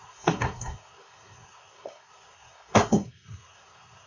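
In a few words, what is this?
swallowing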